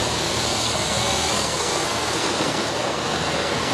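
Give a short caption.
Vintage tractor engines running as a procession of old tractors drives past one after another, the sound swelling and easing a little as each passes.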